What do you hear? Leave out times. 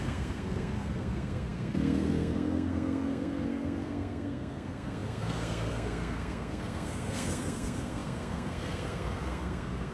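Busy road traffic passing close by: a steady rumble of cars and motorcycles.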